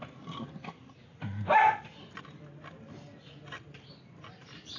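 One short, loud animal call about two seconds in, over faint handling rustle and clicks.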